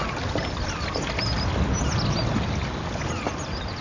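Outdoor ambience of small birds chirping and twittering over a steady background hiss, with a few faint clicks.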